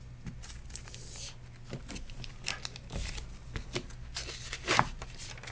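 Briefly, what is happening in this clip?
Baseball cards being handled and sorted: quiet rustling and scattered light clicks.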